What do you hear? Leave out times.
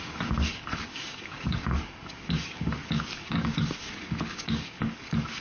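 Hand screwdriver turning a screw at the power-cord clamp in a hammer drill's plastic handle.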